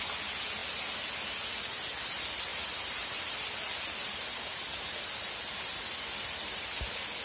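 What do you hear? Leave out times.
A dense mass of hybrid magur catfish churning and splashing at the water's surface, a steady hiss like rain.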